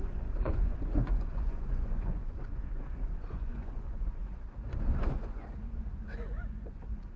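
Off-road vehicle heard from inside the cab, crawling slowly down a rocky bank into a river crossing: a steady low engine and drivetrain rumble with a few sharp clunks from the suspension and tyres over rocks.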